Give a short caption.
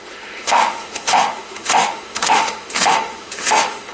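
Large kitchen knife dicing a red bell pepper on a plastic cutting board.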